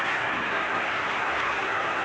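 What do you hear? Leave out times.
Meltem C-120 walnut hulling machine running: a load of fresh walnuts churning against its grated steel drum under a water spray as its motor-driven blades strip off the green hulls, giving a steady, even noise.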